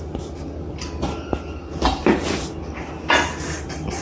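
A wooden spoon stirring dry oatmeal mix in a stainless steel bowl: quiet scraping with a few light knocks against the metal, the sharpest a little after two seconds in and again a little after three seconds in.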